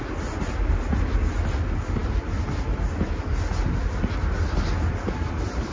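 Footsteps of a person walking on pavement, soft ticks about every half second, over a steady low rumble of wind on the microphone.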